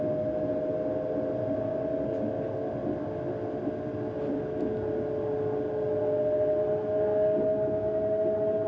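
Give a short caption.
Cabin sound of a Hitachi Class 385 electric multiple unit on the move: two steady traction-motor whine tones rise slowly in pitch over the rumble of the running train.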